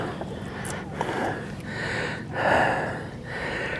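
A man breathing close to the microphone, about five soft, noisy breaths in and out.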